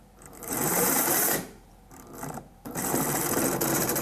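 Homemade filament puller's motor and gearbox running in spurts: a run that builds up and cuts off about one and a half seconds in, then a steady, fast mechanical rattle from a little under three seconds in. It is the sound of a gearbox that the maker found was not aligned.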